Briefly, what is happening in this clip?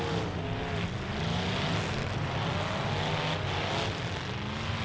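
Many demolition derby cars' engines revving hard together, their pitches rising and falling again and again over a loud, steady mass of engine noise, with now and then a short knock as cars collide.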